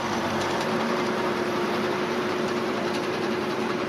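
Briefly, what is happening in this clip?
Fendt 415 Vario tractor's four-cylinder diesel engine running steadily under load while it drives a Krone Comprima V150 XC round baler picking up a lucerne swath. There is a constant hum and scattered light clicks.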